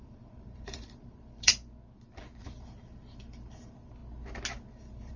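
Scattered sharp clicks and taps of objects being handled, the loudest a little over a second in, over a faint steady low hum.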